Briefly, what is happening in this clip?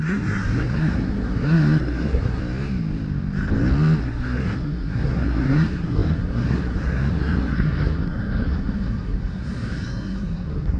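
Dirt bike engine revving hard and easing off over and over.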